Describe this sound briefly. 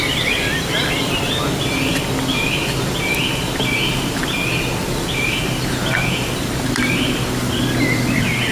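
Birds chirping outdoors, a long string of short repeated high notes, over a faint steady low hum.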